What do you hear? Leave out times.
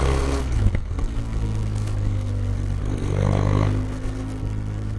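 BMW F800ST's parallel-twin engine through a Blue Flame twin-port exhaust with both baffles in, running low and steady.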